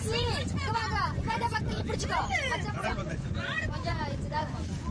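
Several people chattering over the steady low rumble of a passenger boat's engine under way.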